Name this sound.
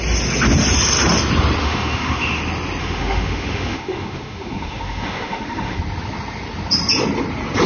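bus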